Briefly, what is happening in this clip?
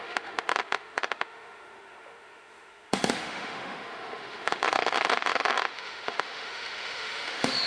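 Morena Fireworks aerial display: a rapid, irregular series of sharp bangs and crackling from bursting shells and stars.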